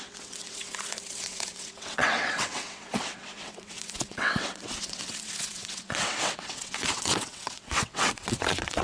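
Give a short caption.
Birch bark being peeled from a birch trunk in wide sheets.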